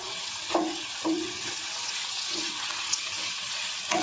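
Chopped bitter gourd, onion and tomato sizzling in oil in a pan as a spatula stirs and sautés them, with a short ringing clang from the pan at each of about four strokes.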